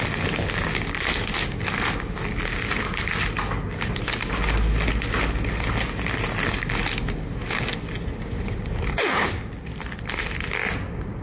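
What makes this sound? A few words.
handling noise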